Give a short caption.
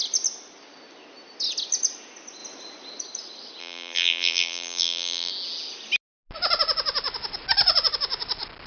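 A run of different animal calls cut one after another.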